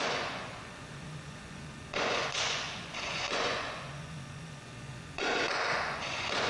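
Sharp knocks from a battery-driven sound sculpture striking its drum-topped bucket, each with a short rattling ring. They come irregularly, several in close pairs like a heartbeat, over a faint low hum.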